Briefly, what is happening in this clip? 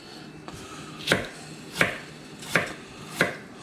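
Kitchen knife chopping potatoes.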